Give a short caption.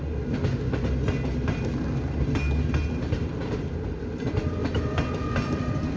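CNR passenger coaches rolling past at close range: a steady rumble with a quick, continuous clatter of wheels over the rail joints.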